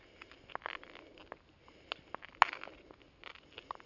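Footsteps: a series of irregular scuffs and sharp clicks, the loudest about two and a half seconds in.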